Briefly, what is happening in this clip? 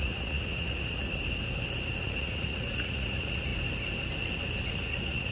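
A steady chorus of forest insects: several shrill high tones held unbroken, over a low steady rumble.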